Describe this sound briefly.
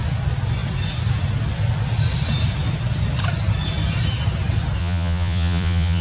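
Background ambience.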